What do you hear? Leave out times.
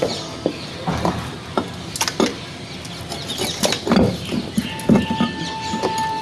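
Irregular clicks, knocks and wet handling noises of a large fish being cut up and cleaned by hand, with knife and steel-bowl clinks.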